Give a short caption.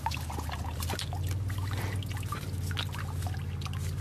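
Water trickling and dripping, with many small scattered clicks and rustles as wet fish, mud and grass are handled in a woven bamboo basket. A steady low hum runs underneath.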